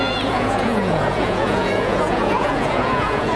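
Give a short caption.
Audience chatter: many children's and adults' voices talking over one another.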